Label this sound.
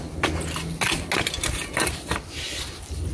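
lawn edger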